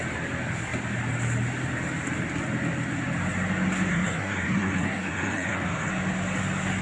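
Heavy engines of an excavator and a loaded palm-fruit truck stuck in mud running steadily; the engine note rises to a higher, steady pitch about three and a half seconds in.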